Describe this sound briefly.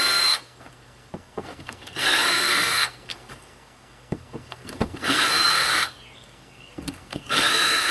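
Ryobi cordless drill backing screws out of a camper's window frame.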